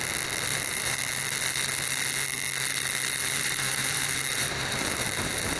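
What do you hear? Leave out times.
Electric motor and propeller of a Polaris 180 RC seaplane, heard from its onboard camera. It runs at low throttle on the water, steps up a little.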